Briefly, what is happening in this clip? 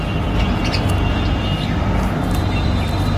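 Steady low rumble of road traffic in the background, with a few faint high chirps. Scattered small clicks and crinkles from plastic candy wrappers being handled.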